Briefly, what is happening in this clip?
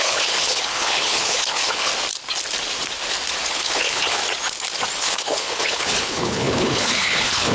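Leafy branches rustling and dry leaves crackling as they are gathered and handled.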